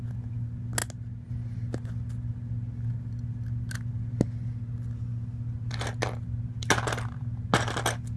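Plastic Lego bricks clicking as they are handled and pressed together: a few single clicks, then quicker clicking and rustling near the end, over a steady low hum.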